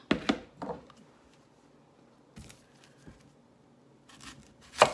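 A kitchen knife and a red onion knocking on a wooden cutting board: a couple of sharp knocks about half a second in, a few faint ticks, then one sharp knock near the end, the loudest, as the blade cuts down through the onion onto the board.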